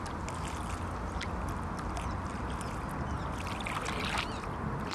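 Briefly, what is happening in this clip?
River water lapping against the bank, with scattered small splashes and slaps, over a steady low rumble of traffic crossing a bridge.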